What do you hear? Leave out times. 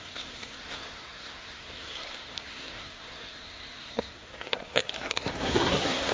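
Rural outdoor ambience with birds calling.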